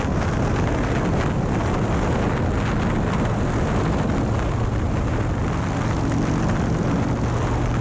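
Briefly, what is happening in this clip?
Harley-Davidson FXDB Dyna Street Bob's V-twin engine running steadily at highway cruising speed, with wind noise on the microphone.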